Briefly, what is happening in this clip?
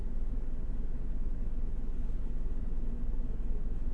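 Toei city bus running: a steady low engine and drivetrain rumble with no change in speed.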